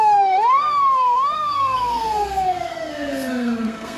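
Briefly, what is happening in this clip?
Fire truck siren wailing.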